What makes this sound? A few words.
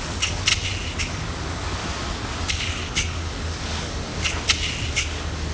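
chirp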